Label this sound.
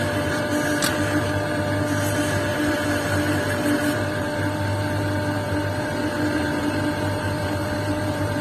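lapidary wheel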